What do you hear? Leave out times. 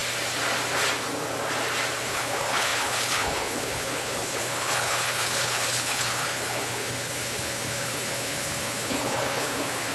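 A pet grooming dryer blowing air through its hose and nozzle onto a dog's curly coat: a steady rush of air over a low motor hum.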